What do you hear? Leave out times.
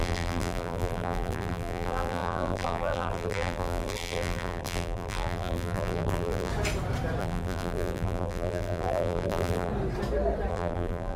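A knife chopping a large catla fish into pieces on a wooden board.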